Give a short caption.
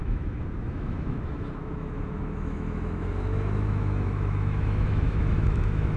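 Vespa GTS300 HPE scooter's single-cylinder engine running under heavy wind rush on the microphone while riding at speed, the engine note coming and going.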